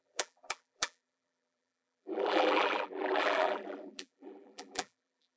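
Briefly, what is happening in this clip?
Small magnetic balls clicking and snapping together as slabs and bars of them are joined and pressed into shape by hand.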